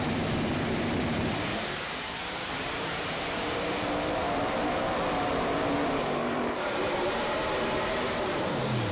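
Two drag cars launching at full throttle side by side, engines revving hard with the pitch climbing, dropping back at each gear change and climbing again as they pull away down the strip.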